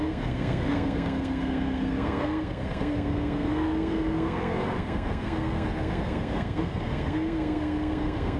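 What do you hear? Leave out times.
Ford Mustang engine under load through an autocross run, its pitch rising and falling with the throttle, over a constant loud rush of wind on the hood-mounted microphone.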